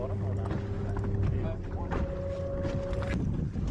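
Wind on the microphone over a low steady hum, with faint voices in the background; a thin steady tone sounds through the first second and a half and another, higher one for about a second in the middle.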